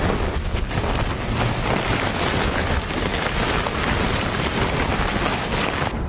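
Salt pouring out of a plastic tarp into a woven polypropylene sack: a steady, loud hiss of running grains with the crinkle of plastic sheeting. It cuts off suddenly near the end.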